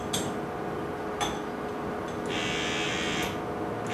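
A motorized pipette controller's small pump buzzing steadily for about a second, drawing liquid sample up into a glass pipette, after a few light clicks of handling.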